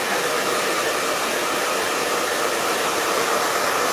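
Handheld hair dryer running steadily close by, an even rush of blown air with a faint steady hum in it.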